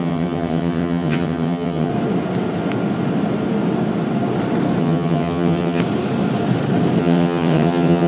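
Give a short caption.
Automatic car wash heard from inside the car.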